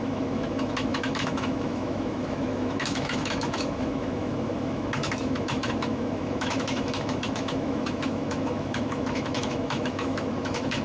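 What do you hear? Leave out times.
Typing on a computer keyboard: quick runs of key clicks with short pauses between them, over a steady low hum.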